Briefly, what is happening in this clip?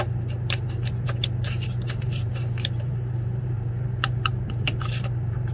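Light, irregular clicks and taps of small metal parts being handled as the thermostat housing cover and its bolts are fitted by hand, over a steady low hum.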